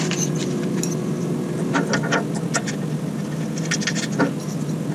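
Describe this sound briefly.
Scattered light clicks and scratches of small steel Allen screws being handled and set into a metal guide bracket, over a steady low hum.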